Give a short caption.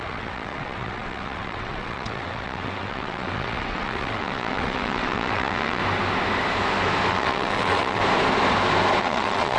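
Class 150 Sprinter diesel multiple unit approaching and passing.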